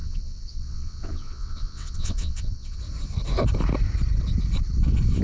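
River ambience: a steady high buzz of insects from the banks over a low rumble, with a few light clicks and knocks scattered through.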